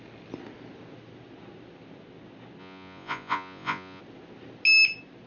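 Three quick clicks from the power button of a Hubsan Zino Mini Pro drone remote controller, then one short high-pitched beep from the controller as it is switched off to be restarted after its firmware update.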